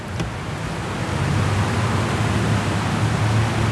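A steady low rumble with a hiss over it, swelling over the first second and a half and then holding steady.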